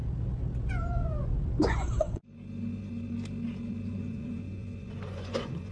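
A kitten meows once, a cry that falls in pitch, over a low rumble, with a couple of sharp knocks just before the sound cuts off about two seconds in. Then comes a steady hum with a few short clicks as a cat crunches dry kibble.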